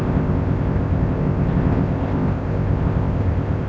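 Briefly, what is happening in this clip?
Airbus A319 cabin noise in cruise.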